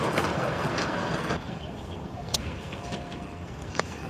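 Practice swing with a golf wedge: one sharp click about two and a half seconds in as the club clips the turf. Faint outdoor air noise drops away about halfway through.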